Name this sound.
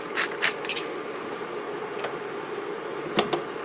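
pepper grinder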